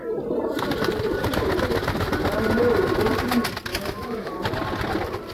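A flock of domestic pigeons cooing in a loft, their low calls overlapping throughout, with rustling from about half a second in and a louder rustling burst near the end.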